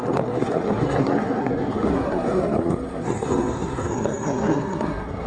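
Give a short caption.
Street traffic heard from a bicycle.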